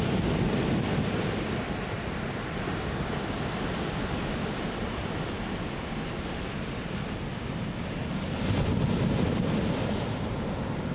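Ocean surf from a typhoon swell: waves breaking close to shore and washing up the beach as a steady rush. It swells louder about half a second in and again around eight and a half seconds in as sets break.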